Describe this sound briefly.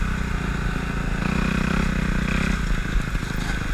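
Dirt bike engine running as the bike is ridden.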